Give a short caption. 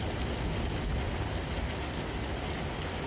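Heavy thunderstorm rain falling steadily, with a few low rumbling swells.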